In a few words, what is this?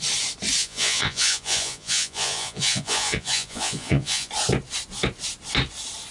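knife cutting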